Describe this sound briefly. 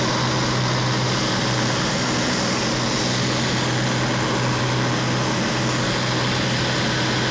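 Cessna 206's six-cylinder piston engine and propeller running steadily on approach to land, heard inside the cabin as a loud, even, low drone.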